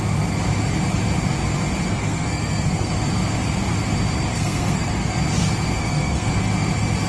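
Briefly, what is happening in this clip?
Boeing 777 airliner noise.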